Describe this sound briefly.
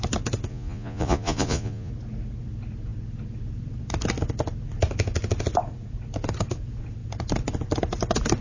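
Typing on a computer keyboard: irregular runs of key clicks with short pauses between them, a few keystrokes sharper than the rest, over a faint steady low hum.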